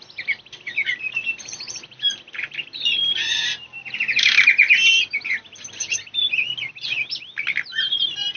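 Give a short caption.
Hill blue flycatcher singing.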